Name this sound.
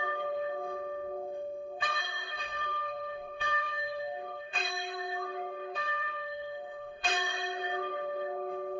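wind chime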